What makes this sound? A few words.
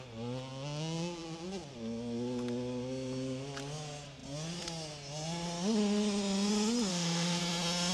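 dirt bike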